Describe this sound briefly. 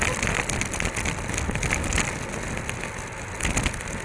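Wind rumble and rattling crackle on a bike-mounted action camera riding in a road-race bunch, with tyres running on asphalt.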